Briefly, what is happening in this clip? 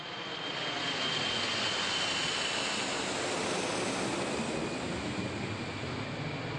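Boeing 727 passing low overhead, its three Pratt & Whitney JT8D turbofans making a loud, steady jet noise.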